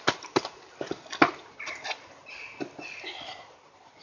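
A few sharp clicks and taps in the first second and a half, then faint high-pitched sounds near the middle.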